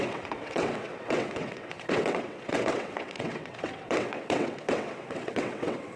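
Fireworks going off in quick succession: a string of sharp bangs, about two a second at uneven spacing, each with a brief echo.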